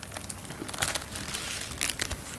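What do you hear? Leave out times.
Plastic sleeves of a spiral-bound display folder crinkling as the folder is handled and tilted: a scatter of soft, irregular crackles.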